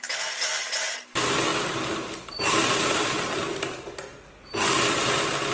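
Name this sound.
sewing machine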